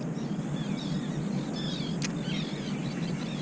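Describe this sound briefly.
A flock of seabirds calling over open water, many short high calls repeated throughout, over a steady low rumble.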